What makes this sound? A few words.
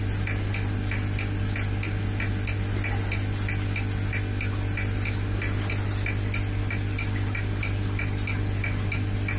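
wristwatch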